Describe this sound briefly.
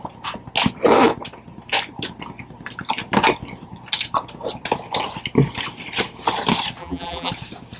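Close-up chewing and biting of a Subway footlong sub sandwich.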